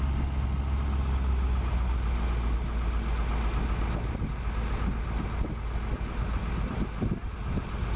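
Ford 4000 and 5000 tractor engines running at a steady idle with a low, even drone, which turns more uneven from about four and a half seconds in, with brief dips in loudness.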